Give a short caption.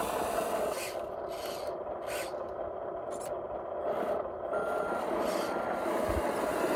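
Radio-controlled HG P802 8x8 truck hauling a lowboy trailer: its motor and drivetrain run steadily and grow louder as it comes near.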